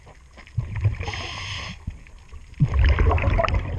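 Scuba diver's regulator heard underwater: a hissing inhalation about a second in, then a louder low rumble of exhaled bubbles near the end, over light ticking and scraping.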